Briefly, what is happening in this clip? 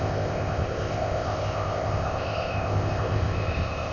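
Airplane engines running with a continuous low drone.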